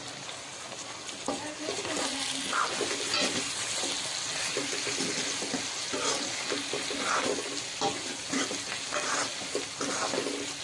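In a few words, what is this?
frying food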